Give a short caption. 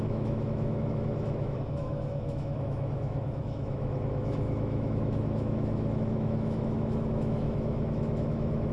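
Mercedes-Benz O 530 Citaro Facelift city bus engine running as the bus drives, its note stepping to a different pitch a few times.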